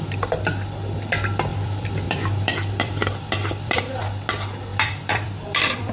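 Spoon clinking and scraping against a plate and the rim of a glass blender jar as yogurt is scraped into the jar: a run of light, irregular clicks, two or three a second, over a steady low hum.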